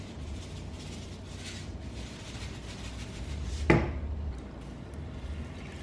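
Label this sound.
whistling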